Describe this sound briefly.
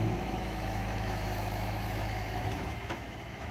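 Skid steer's diesel engine running steadily, with repeated crunches and bangs as its grapple tears into an old camper's metal siding and frame.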